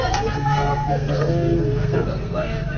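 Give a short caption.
Voices of people talking and calling out, including children's high-pitched voices, over a steady low hum.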